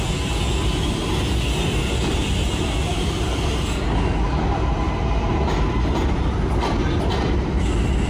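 New York City subway L train running on the rails with a steady low rumble. From about halfway, sharp wheel clacks join in, getting louder toward the end.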